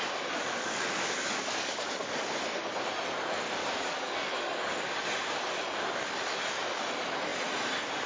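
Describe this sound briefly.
Freight train at a grade crossing.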